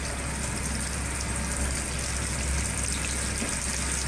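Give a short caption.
Small minced-beef meatballs sizzling in shallow oil in a non-stick wok, with a fine crackle, as they are fried until golden. The sizzle grows steadily louder as more balls go into the pan.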